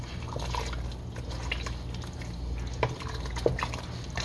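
A wooden spoon stirring chunky soup broth in a stainless steel pot: liquid sloshing, with a few sharp knocks of the spoon against the pot about three seconds in. A steady low hum runs underneath.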